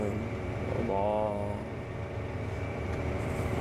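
CLAAS Axion 830 tractor running steadily: a low engine drone heard from inside the cab, with a faint steady high whine over it.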